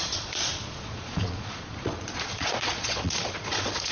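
Scissors snipping at the seal of a cardboard phone box, with the box and its wrapping crinkling: a handful of short sharp clicks spaced irregularly, half a second to a second apart.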